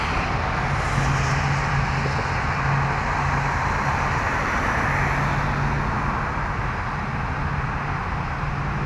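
Steady wash of nearby freeway traffic noise, even and unbroken, with a low hum underneath.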